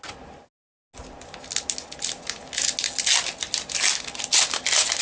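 Foil wrapper of an Upper Deck hockey card pack crinkling and tearing as it is pulled open by hand. It comes in a run of crackling bursts that starts about a second in and gets louder in the second half.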